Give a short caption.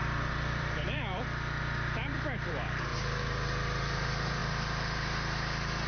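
Briggs & Stratton engine of a Craftsman gas pressure washer running steadily, with the high-pressure spray hissing from the wand onto the metal service bed.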